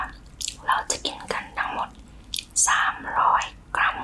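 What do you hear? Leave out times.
Close-miked chewing of raw salmon sashimi, with sharp wet clicks and mouth smacks. Short soft whispers come in between the mouthfuls.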